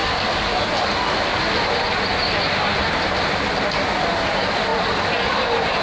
Zolnierska, Szczecin, Poland
Students at entrance to school.